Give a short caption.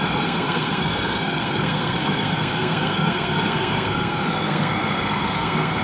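Homemade gas brazing torch flame burning with a steady rushing hiss.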